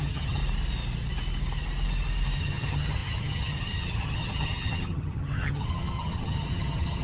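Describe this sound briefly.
Electric motors and plastic gears of a remote-controlled Lego Technic Volvo L350F wheel loader whining steadily as it drives and pushes snow, the high whine cutting out briefly a few times.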